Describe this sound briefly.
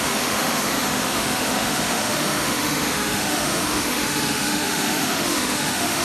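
Tube mill running: a steady, loud machinery noise from the forming-roll stands and their drives, with a constant low hum.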